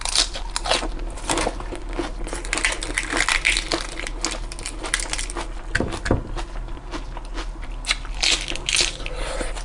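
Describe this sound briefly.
Close-miked chewing and crunching of raw iceberg lettuce, with crisp leaves peeled and snapped off between mouthfuls in a dense, irregular crackle.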